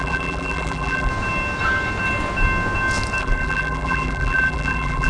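Railroad grade-crossing warning bell ringing steadily, its high ringing tones repeating without pause over a low rumble.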